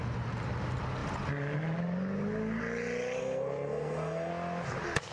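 Koenigsegg's twin-turbo V8 accelerating hard, its engine note climbing steadily in pitch for about three seconds, then two sharp cracks near the end.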